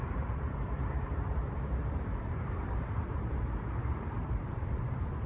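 Steady outdoor background noise: an even low rumble with a hiss above it, with no distinct events.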